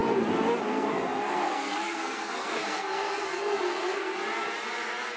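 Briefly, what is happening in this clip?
A pack of small open-wheel dirt-track race cars at racing speed. Several engines run at once, their pitch rising and falling as they accelerate and lift.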